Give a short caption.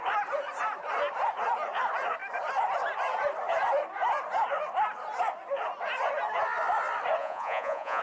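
A pack of boar-hunting dogs yelping and barking in a dense, unbroken chorus of many overlapping voices.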